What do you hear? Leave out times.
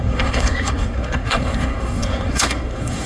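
Light handling sounds of a graphics card being lowered into a motherboard's PCIe slot: two small sharp ticks.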